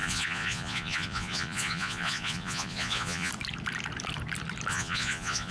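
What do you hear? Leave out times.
Small bird-bath fountain trickling steadily, water spilling over a stone basin with a constant crackly splashing.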